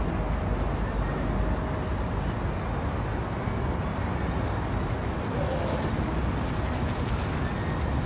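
Steady outdoor city ambience: a low rumble under an even hiss, with no single sound standing out.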